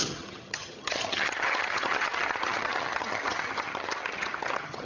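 A few quick clicks of a Rubik's cube being turned at the start, then an audience applauding, beginning about a second in and fading out near the end.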